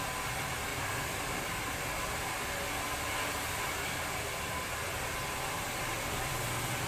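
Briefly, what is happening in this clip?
Handheld hair dryer running steadily, blowing hot air through short hair as it is blow-dried.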